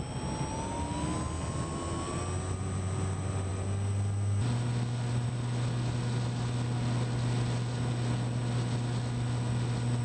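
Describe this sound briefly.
Electric motor and propeller of a Skywalker FPV model plane, heard from its onboard camera.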